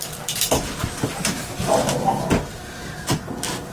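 About half a dozen light knocks and taps of a steel framing square and a hand tool being set down and shifted on a vinyl floor plank. The loudest comes about two and a half seconds in.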